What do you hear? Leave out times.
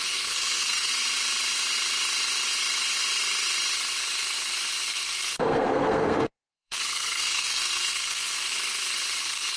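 Manual metal lathe running as it turns a taper on a steel workpiece: a steady machine whine with a fixed set of tones.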